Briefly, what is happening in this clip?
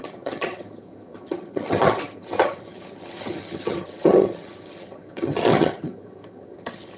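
Bottles, jars and cartons set down one after another on a wooden countertop: irregular knocks and clunks, with a faint steady hum underneath.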